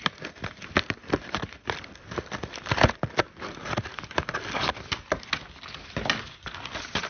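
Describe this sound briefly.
Close handling noise: a steady run of crinkling, rustling and sharp clicks as fingers and cardboard rub right against the microphone while a cardboard shipping box is worked open.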